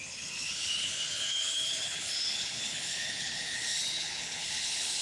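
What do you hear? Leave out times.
Cessna 208B Grand Caravan's Pratt & Whitney Canada PT6A turboprop starting up.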